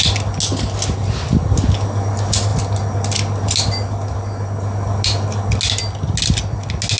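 Irregular sharp plastic clicks and clacks of Beyblade tops being handled and switched into turbo mode, over a low steady hum.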